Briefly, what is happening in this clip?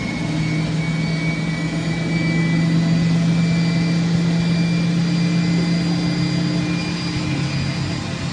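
Hoover Spinarinse 3012A spin dryer running with a load of towels.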